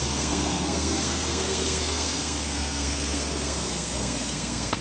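Bus driving past on a wet, slushy road: a steady low engine drone under loud tyre hiss, dropping away about four and a half seconds in.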